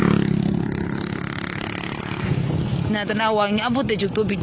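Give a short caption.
Motorcycle engine running steadily as the bike rides along, with scattered talk over it.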